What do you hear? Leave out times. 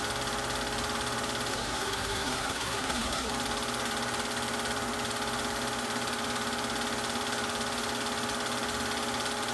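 Super 8 film projector running: a steady mechanical whir with a constant hum.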